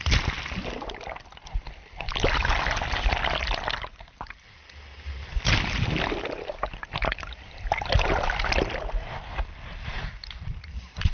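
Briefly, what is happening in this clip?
Sea surf washing right over a camera held at the waterline.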